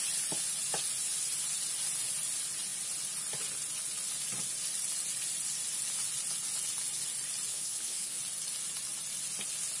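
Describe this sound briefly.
Chicken strips and garlic cloves sizzling in hot oil in a wok as the garlic is fried until fragrant, a steady hiss.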